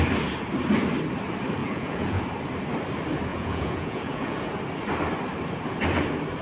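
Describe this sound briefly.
81-722.1 metro car running at speed, heard from inside the passenger cabin: a steady rumble and rush.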